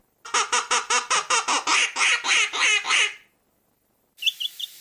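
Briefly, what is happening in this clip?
Young chicks peeping in short, high, separate chirps.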